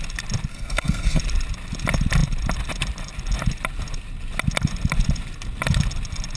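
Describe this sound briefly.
Mountain bike descending a rough gravel and sand trail: a steady clatter and rattle of tyres, frame and chain over loose stones, over a low rumble of wind on the microphone.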